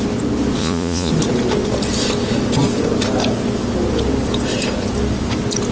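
A person blowing short puffs of breath on a hot mala tteokbokki rice cake held on chopsticks to cool it, with soft mouth sounds. A single sharp click comes a little under three seconds in.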